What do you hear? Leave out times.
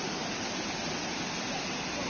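Steady rushing of white water cascading over boulders in the rocky stream below Khandadhar waterfall.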